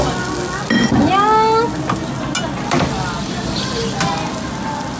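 Batter sizzling in a hot cast-iron mini bungeoppang mould, broken by several sharp metal clacks as the hinged mould lid is handled and shut. A short rising squeak comes just after the first clack, about a second in.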